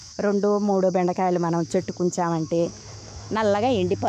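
Steady, high-pitched chirring of crickets throughout, under a woman's voice speaking for most of the time.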